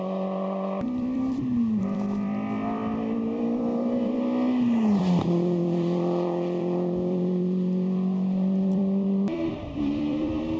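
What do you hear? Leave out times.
Rally cars on a hillclimb course accelerating hard uphill, engine notes climbing through the revs and dropping sharply at each gear change, several times over.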